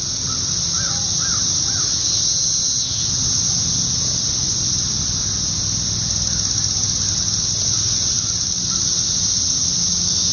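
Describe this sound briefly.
Chorus of periodical cicadas.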